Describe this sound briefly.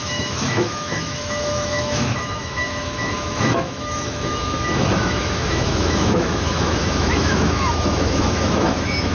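Southern Pacific 4449, a GS-4 4-8-4 steam locomotive, starting away: its bell rings in an even rhythm for the first two-thirds, over steam hissing from the cylinder cocks and slow exhaust beats.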